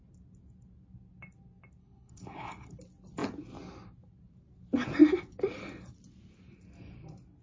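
Glass perfume bottles being handled and set against each other on a surface: three bursts of knocks and scrapes, the loudest about four and a half seconds in.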